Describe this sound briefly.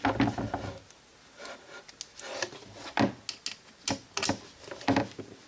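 Metal detachable sling swivel being fitted onto the rear stud of a wooden rifle stock: a string of sharp clicks and knocks, with rubbing as the stock and sling are handled.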